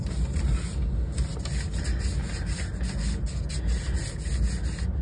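Soft, irregular rubbing and scratchy rustling of hands moving over kraft paper and working a small lump of clay.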